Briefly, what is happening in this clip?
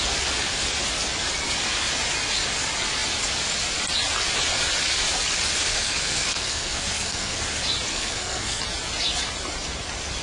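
Steady outdoor nature ambience: an even hiss with a few short, faint high chirps now and then, like distant birds.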